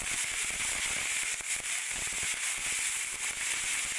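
Ground fountain fireworks (flower pots) spraying sparks: a steady hiss with fine crackling throughout.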